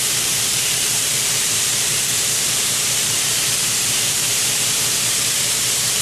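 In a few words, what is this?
spray gun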